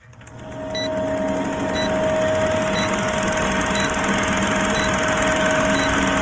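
Old film projector running with a fast clattering rattle and hiss over a steady hum, a short tick marking each second of a countdown leader. It swells up over the first second after a single click.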